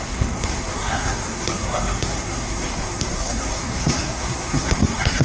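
Football players running on artificial turf, their footsteps coming closer and louder over the last second and a half, over faint distant shouts from across the pitch.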